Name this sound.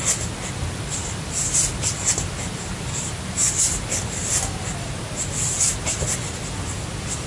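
crochet hook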